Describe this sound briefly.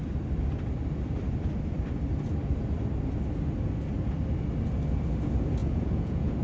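Cabin noise of a Japan Airlines Airbus A350-900 landing: a steady low rumble on final approach.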